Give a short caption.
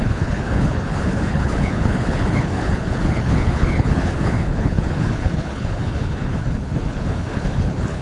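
Steady wind buffeting the microphone: a low, fluctuating rumble and rush that runs without a break.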